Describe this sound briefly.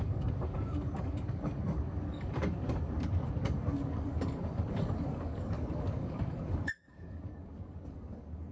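Ride behind the Kerr Stuart Wren 0-4-0 saddle-tank steam locomotive on a narrow-gauge track: a steady rumble of the train running, with frequent clicks of the wheels over the rail joints.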